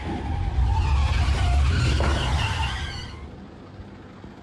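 A vehicle-type rumble with a wavering squeal over it, loud for about three seconds and then dropping away sharply to a low background hum.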